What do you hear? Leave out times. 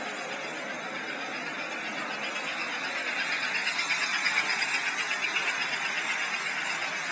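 An American Flyer S-gauge 322 Hudson model steam locomotive running on the track.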